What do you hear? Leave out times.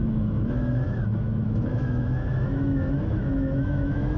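BMW rally car's engine heard from inside the cockpit, its revs climbing and dropping over and over, over steady tyre and road noise on a snow stage.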